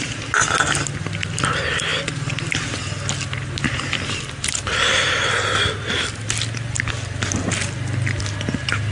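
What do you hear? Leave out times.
Close-miked chewing and wet mouth sounds of a person eating rice and fish curry by hand, with many small irregular clicks and smacks.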